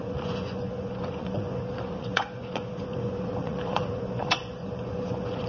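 Metal spoon scooping pomegranate arils from a clear dish, with a few sharp clicks, the loudest about two and four seconds in, over a steady hum.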